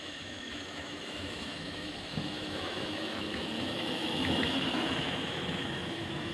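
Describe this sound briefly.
Model locomotive running on the layout: a steady motor whirr with the rumble of wheels on the track and a few faint ticks over rail joints.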